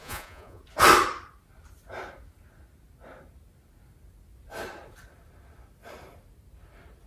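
A person breathing hard under the strain of holding an isometric plank. There is one sharp, loud exhale about half a second in, then four fainter breaths a little over a second apart.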